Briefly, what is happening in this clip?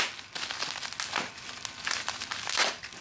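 Bubble wrap and plastic wrapping crinkling as hands unwrap a part.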